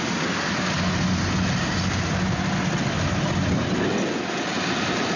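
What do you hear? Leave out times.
Kubota DC-70 rice combine harvester running steadily under load while cutting and threshing rice: a constant diesel engine hum under the dense whirring of its machinery.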